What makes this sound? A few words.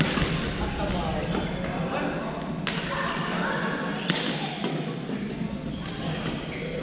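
badminton racket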